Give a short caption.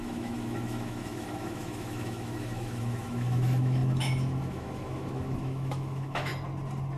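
Brandt washing machine running mid-cycle.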